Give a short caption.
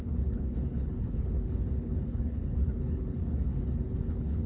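Steady cabin noise aboard a Lufthansa Airbus A321 in motion: a constant deep rumble of engines and airflow with two steady hum tones running through it.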